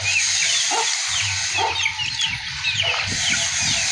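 Birds chirping and calling over and over, with a paint spray gun hissing in two stretches as top coat is sprayed, and one sharp click near the end.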